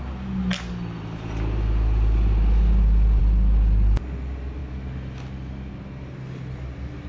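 A steady low rumble that swells over a couple of seconds, then cuts off abruptly about three and a half seconds in, with a single sharp click about half a second in.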